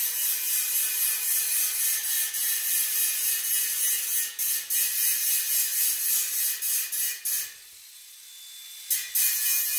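DeWalt angle grinder cutting a round hole in a stainless steel sheet: a loud, steady, high-pitched grinding. About seven seconds in it drops away for a second and a half, then resumes.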